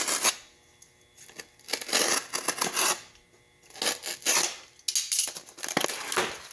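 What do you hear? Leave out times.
Cardboard box being opened by hand: packing tape slit and torn with a box cutter, cardboard flaps pulled and scraped. Later comes denser rustling.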